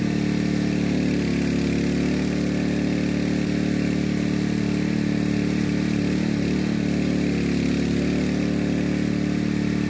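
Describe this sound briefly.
A small pump engine running steadily at a constant speed.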